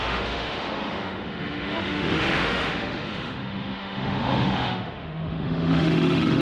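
Motor vehicle engine noise that swells and fades about three times, with a steady low hum under it.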